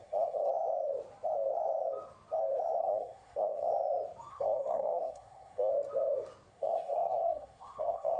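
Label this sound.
spotted dove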